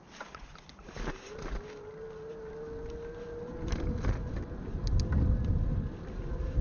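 Bicycle riding along a street: tyre and road noise with wind buffeting the camera microphone, rising toward the end as the bike gathers speed, over a steady hum and a few knocks from bumps in the road.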